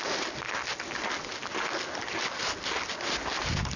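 Footsteps on a gravel path, walking at roughly two steps a second, with a low thump near the end.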